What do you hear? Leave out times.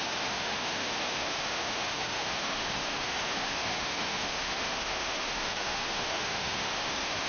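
Waterfall spilling down a sloping rock face into a shallow pool: a steady, unbroken rush of falling water.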